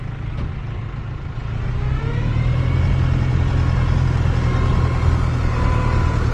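New Holland loader tractor's diesel engine running as the tractor drives close past. It grows louder about two seconds in, with a rising whine as it picks up revs.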